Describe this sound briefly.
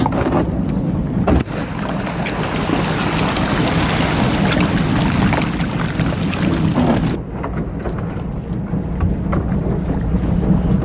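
A boat's engine running steadily, with wind on the microphone.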